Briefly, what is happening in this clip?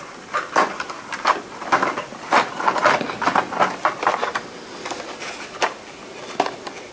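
Plastic model railway coaches being handled and set onto the track by hand: irregular clicks and clatters of wheels and couplings against the rails, in several bursts.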